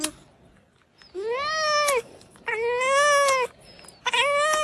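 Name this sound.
cat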